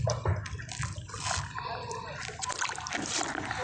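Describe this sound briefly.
Shallow lake water splashing and sloshing at the shore in irregular bursts.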